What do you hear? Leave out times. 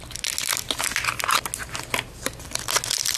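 Small hinged plastic toy backpack capsules clicking and snapping open.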